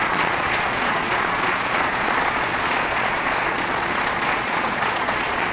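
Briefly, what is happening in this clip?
A congregation applauding, steady and unbroken.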